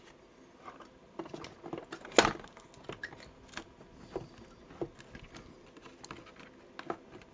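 Scattered small clicks, taps and rattles of metal and plastic parts being handled and pried inside an opened iMac, with one louder clack about two and a half seconds in.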